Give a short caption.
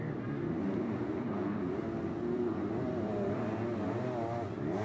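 Several sidecar motocross outfits' engines revving hard, their pitch swinging up and down through gear changes and throttle.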